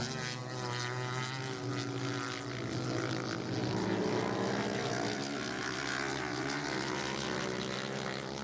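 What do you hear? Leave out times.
Racing motorcycle engines on a sand track, revving up and down as the bikes accelerate, shift and ease off for the turns. Engine notes rise and fall as bikes pass, with two or more running at once at times.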